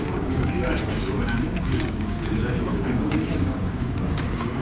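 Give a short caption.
Poker chips clicking now and then as players handle their stacks, over faint background voices in the card room.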